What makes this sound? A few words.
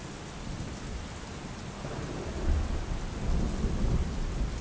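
thunderstorm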